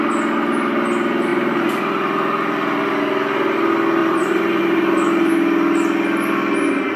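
Remote-control Leopard 2A4 model tank driving forward over a wooden floor: a steady low engine-like drone with several stacked tones, dropping away near the end.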